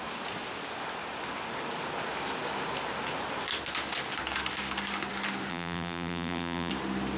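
Paper envelope crackling and rustling as it is handled, a quick run of sharp crackles a little past halfway, over a quiet steady hiss. A low steady hum comes in about four seconds in.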